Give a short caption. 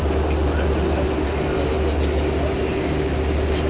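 Fokker turboprop's engine and propeller heard from inside the cabin: a steady low drone with a constant whine above it, as the airliner runs on the ground after landing.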